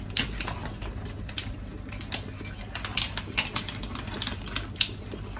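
Clam shells clicking irregularly against each other and the pan as tongs stir them through a simmering tomato sauce, several clicks a second over a low, steady background.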